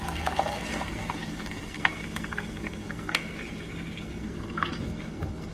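Hot milk pouring steadily from a saucepan into a glass bowl of custard paste, with a metal spoon stirring and clinking lightly against the glass a few times.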